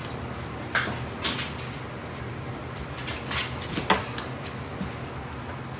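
A German Shepherd moving about on a concrete floor: a few short clicks and scrapes, four or so in all, over a steady low hum of room noise.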